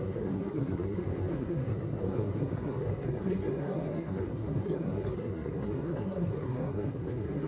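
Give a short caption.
Steady cabin noise inside a McDonnell Douglas MD-11 airliner taxiing after landing: the engines and airflow make a low, even drone with a constant humming tone.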